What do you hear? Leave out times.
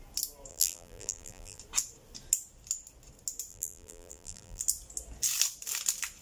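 Small clicks and ticks of a precision screwdriver and fingers working on an opened smartphone's frame.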